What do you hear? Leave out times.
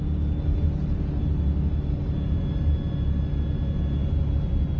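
Scania N113DRB double-decker bus's engine and drivetrain heard from inside the bus while it drives along, a steady low hum.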